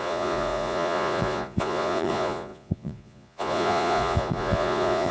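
Warn electric winch on the truck's front bumper whining under heavy load as it drags a shed over the ground. It runs, stops for about a second near the middle, and starts again.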